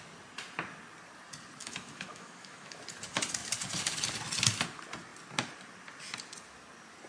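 Light, irregular clicks and rustling as a Pomeranian puppy is petted and moves about on a wooden floor close to the microphone, a little busier about three to four seconds in.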